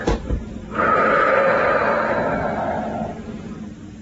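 A heavily pregnant woman breathing out slowly through a labour contraction: a faint click, then one long, faint exhalation of about two seconds that slowly fades.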